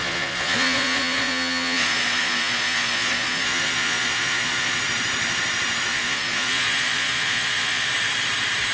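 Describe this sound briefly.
DeWalt cordless drill boring down through a wooden board into a workbench's black tabletop.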